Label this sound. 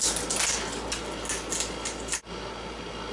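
parrot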